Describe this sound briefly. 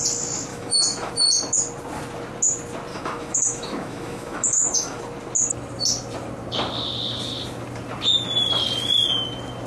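A mixed aviary flock of small estrildid finches calling.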